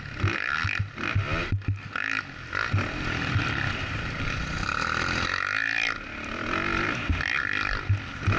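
Dirt bike engine revving hard and backing off again and again, rising and falling in pitch as the rider works the throttle over the jumps and through a turn, with frequent sharp knocks.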